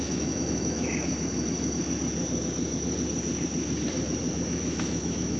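Steady high-pitched drone of rainforest insects over a constant low rumble, with one short faint call about half a second in.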